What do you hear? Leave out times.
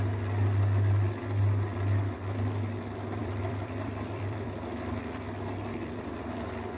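Construction-site machinery running steadily, with a low motor hum.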